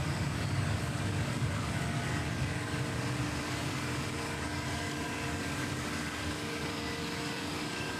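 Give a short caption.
Steady, loud drone of running machinery in a yacht's engine room: a low rumble with several steady hum tones above it.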